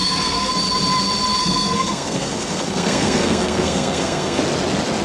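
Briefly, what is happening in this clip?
Din of dam construction machinery on an old black-and-white film soundtrack.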